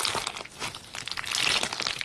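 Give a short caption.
Clear slime packed with cookie-shaped charms being squeezed, pressed and stretched by hand.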